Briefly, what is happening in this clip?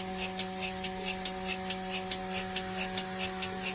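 Portable milking machine running.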